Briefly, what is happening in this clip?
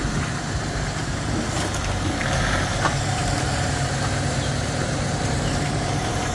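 A machine running steadily, a low engine-like hum with a constant held tone, with a few short knocks over it.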